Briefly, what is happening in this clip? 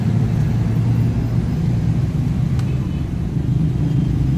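A steady low rumble of street-stall background noise, with faint voices in the distance.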